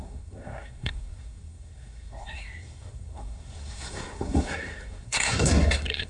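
Kittens groggy on pain medication after being spayed and neutered, giving a few short meows, one rising in pitch. About five and a half seconds in comes a loud, brief noisy burst.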